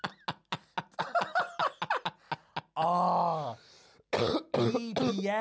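Two men laughing hard in quick, breathy, coughing bursts, with a long falling groan-like laugh about two and a half seconds in and more laughter near the end.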